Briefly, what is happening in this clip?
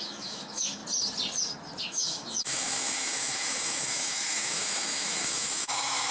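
Birds chirping over and over.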